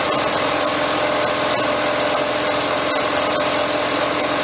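Small engine running steadily at raised throttle, spinning the jet pump's drive shaft and sprocket while sandpaper is held against the shaft to sand down a glassed-on collar. The engine is being used as a makeshift lathe. The sound is loud and even throughout.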